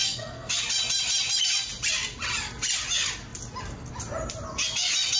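A flock of green parakeets squawking and chattering in a dense, shrill din as they feed on guava held out by hand. The calls thin out midway and come back strongly near the end.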